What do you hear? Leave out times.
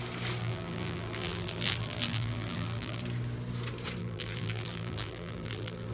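Concrete mixer running with a steady hum, its drum turning a load of wet concrete and gravel that rattles and scrapes inside it.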